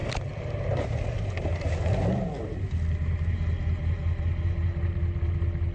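Trophy truck engine running hard, heard from inside the cab. A few sharp knocks and rattles come in the first half-second, the engine pitch briefly rises and falls about two seconds in, and then it settles into a steady drone.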